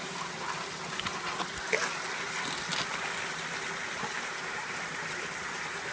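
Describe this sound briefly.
Water swishing and trickling in a plastic gold pan as it is swirled and tipped to wash gravel out, over a steady background hiss, with a few light clicks of gravel.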